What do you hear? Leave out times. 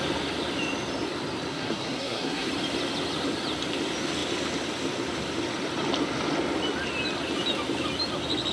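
Running water with birds chirping.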